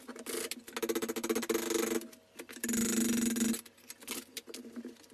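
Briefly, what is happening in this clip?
Rapid, light blows of a small hand hammer on red-hot iron lying on an anvil, with a few short pauses. The blacksmith is distressing the surface of a reworked wagon brake roller so that the new and old iron look like one piece.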